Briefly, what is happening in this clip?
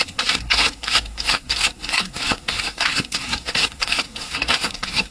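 A deck of tarot cards being shuffled by hand.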